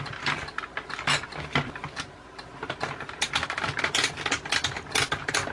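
Plastic clicks and taps from a toy RC car being handled and turned over on a workbench mat, with one sharp knock about a second in and a quick run of light clicks through the second half.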